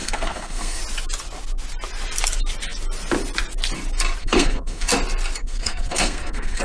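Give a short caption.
Irregular clicks, knocks and rubbing of gloved hands and pliers working hose clamps and plastic hoses off a tankless water heater's condensate neutralizer.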